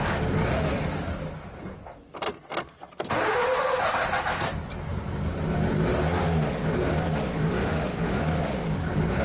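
Nissan Micra K11 four-cylinder petrol engine cranking on the starter, then catching about three seconds in and running unevenly. It is misfiring on one cylinder, running on three of four, which the owner puts down to fouled spark plugs after flooding.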